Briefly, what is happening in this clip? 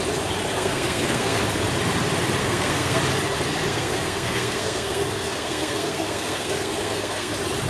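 Water pouring and splashing steadily into a plastic fish tub, churning the surface into froth.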